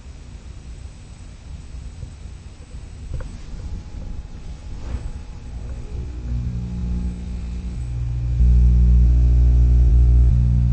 television tv on off CRT buzz close
recorded with Sony PCM-D50, Tascam DAP1 DAT with AT835 stereo mic, or Zoom H2